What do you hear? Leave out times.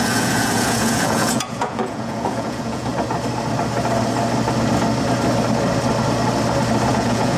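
Wells Model 1200 horizontal band saw running, its 1-1/2 HP three-phase drive humming steadily while the blade cuts bar stock dry at slow speed with a low feed rate.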